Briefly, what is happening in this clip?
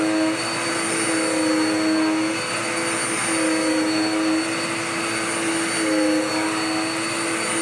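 Dirt Devil Power Max vacuum cleaner running with its hose attachment.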